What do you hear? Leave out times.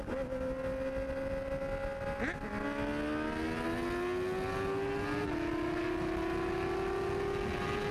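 Honda CB600F Hornet's inline-four engine running under way with a loud aftermarket exhaust, the note climbing as it accelerates.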